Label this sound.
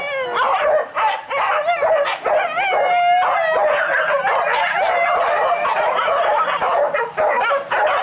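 dog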